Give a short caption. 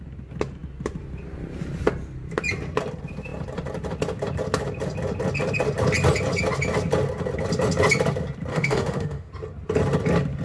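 Popcorn machine running a batch: kernels popping in the kettle as a rapid crackle of pops over a steady mechanical hum.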